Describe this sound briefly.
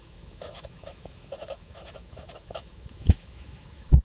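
Sharpie Twin Tip felt-tip marker writing on cardboard: faint, short scratching strokes as the letters are drawn.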